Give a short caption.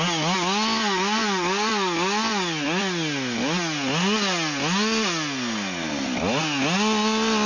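Husqvarna 572XP two-stroke chainsaw idling.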